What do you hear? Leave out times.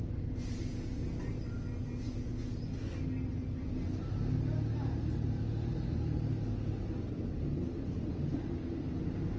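City bus driving, heard from inside: the Volvo B290R's rear-mounted diesel engine runs under load, its pitch stepping up and down as it pulls through the gears.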